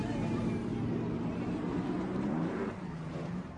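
Vintage racing car's engine running as the car comes down the road, its note climbing as it accelerates and then dropping away suddenly about three seconds in.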